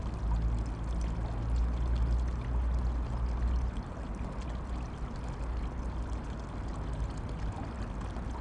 Utena, Lithuania, a streamlet at the bridge